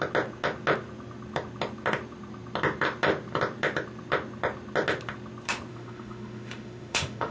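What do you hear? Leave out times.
Hydrogen gas bubbles from a homemade water-electrolysis cell igniting as they surface at a lighter flame, giving an irregular run of small sharp pops.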